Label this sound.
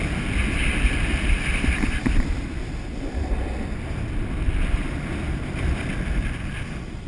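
snowboard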